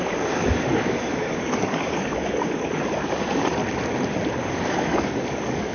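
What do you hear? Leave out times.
Small sea waves lapping and washing at the water's edge, a steady splashing wash of water.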